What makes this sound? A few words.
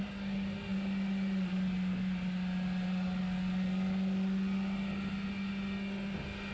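motorcycle engine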